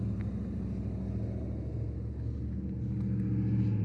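A motor vehicle's engine running steadily close by, a low hum that eases a little in the middle and swells again near the end.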